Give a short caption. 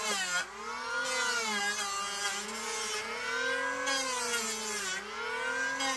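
Electric hand planer running and shaving a wooden board.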